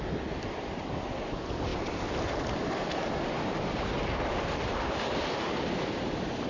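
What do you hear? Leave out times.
Ocean surf breaking on a beach, with strong wind buffeting the microphone.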